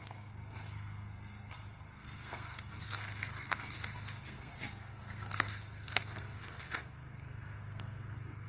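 Footsteps crunching and crackling on dry fallen leaves, faint against a steady low hum, with scattered crackles through the middle. Near the end comes a brief high-pitched cry.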